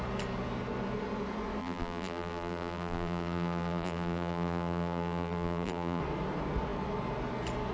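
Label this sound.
machinery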